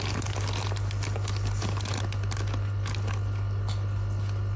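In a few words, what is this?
plastic bag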